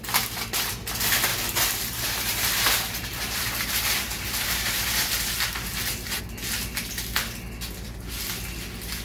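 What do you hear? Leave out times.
Aluminium foil crinkling and crackling in an irregular run as hands fold and crush it tightly around a food parcel.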